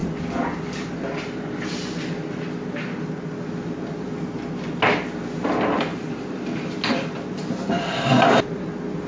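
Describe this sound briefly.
Kitchen handling sounds: a cupboard door and ceramic bowls knocked and set down on a countertop, a handful of separate clatters spread through.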